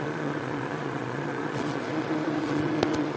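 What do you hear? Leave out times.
Steady low hum and hiss of background noise.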